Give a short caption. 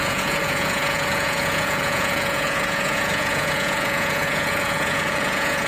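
Tractor-style engine sound running steadily at idle, a constant hum with a steady whining tone that does not change in pitch or level.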